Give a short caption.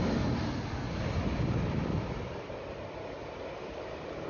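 Jet airliner passing low overhead on final approach.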